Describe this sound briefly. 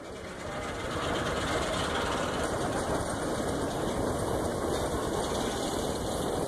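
Steam-powered circular sawmill running.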